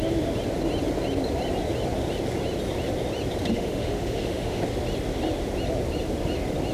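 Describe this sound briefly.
Steady low outdoor noise of wind and sea at the pier.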